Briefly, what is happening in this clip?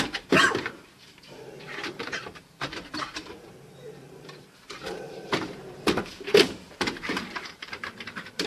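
A dog running and leaping about on a wooden deck: irregular thumps and scrabbles of its paws on the boards, with short dog vocal sounds among them.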